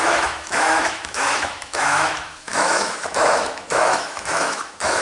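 Hand-held immersion blender whirring in repeated surges, about one a second, its pitch wavering, as it chops crumbled tofu in soy milk and olive oil.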